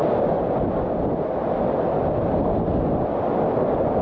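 Heavy whitewater rapids roaring steadily around a kayak, a deep, even rush of water.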